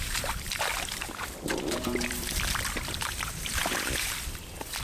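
Hands groping in shallow muddy water: a run of small wet splashes and squelches.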